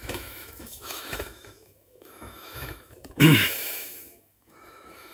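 A man's short voiced exhale, like a sigh, falling in pitch, about three and a half seconds in, amid faint handling rustles.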